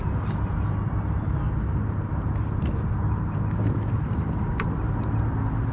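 Steady low rumble of outdoor background noise on the camera microphone, with a few faint clicks.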